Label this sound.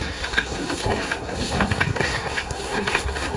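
diesel engine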